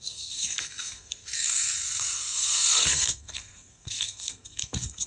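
Cardstock being peeled off a Sizzix sticky sheet in a MISTI stamping platform: a steady rustling peel lasting about two seconds, with a few light clicks and taps of paper and the platform around it.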